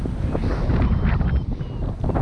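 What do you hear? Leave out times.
Wind rushing over the camera microphone in flight under a paraglider.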